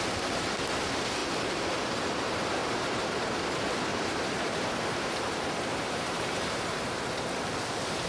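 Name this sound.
wind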